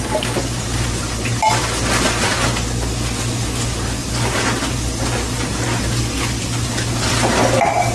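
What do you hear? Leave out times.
Black olives being handled in a wire-mesh strainer over a stainless steel sink.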